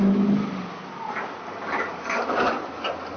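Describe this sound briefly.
Road traffic.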